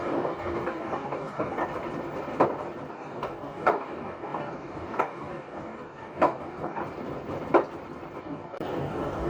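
Front-loading washing machine drum turning through soapy water on a tub-clean cycle: steady swishing, with a louder slosh about every second and a quarter as the water tumbles inside the drum.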